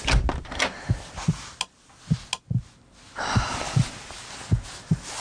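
A door being handled in a small room: a run of sharp clicks and low thuds, with a short rustling hiss about three and a half seconds in.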